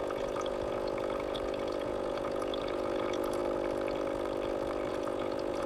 Sound effects > Objects / House appliances
MACHAppl Nespresso Descaling Rinse Cycle
Rinse cycle of a Nespresso Coffee makers descaling process. Machine has a water and steam vent that are getting rinsed. Processed in Reaper to reduce the length of each cycle.
pump, pouring, liquid, rinse, nespresso, water, motor, drip, pour, descale, machine, coffee